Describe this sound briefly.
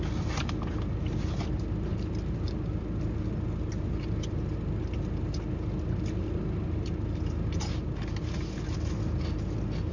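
Steady low hum of a car cabin, with scattered crackles, clicks and rustles from a crusty bread-roll sandwich being handled and chewed.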